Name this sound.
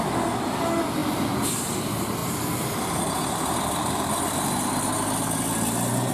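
truck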